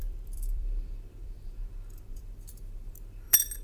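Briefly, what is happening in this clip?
Beads clinking against a glass bowl as fingers pick through them, in a few scattered clusters of small clicks.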